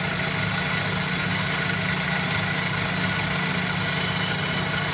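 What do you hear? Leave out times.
Band saw running steadily with a low hum, its blade slowly cutting through a golf ball clamped in the saw's vise.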